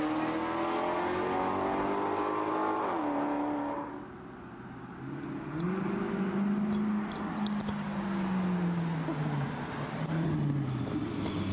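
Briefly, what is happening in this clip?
Maserati GranTurismo S's 4.7-litre V8 idling.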